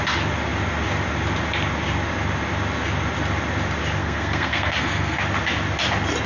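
Water coming to the boil in an electric cooking pot under a glass lid: scattered ticks and clicks over a steady low hum, the clicks coming thicker near the end as the lid is taken hold of.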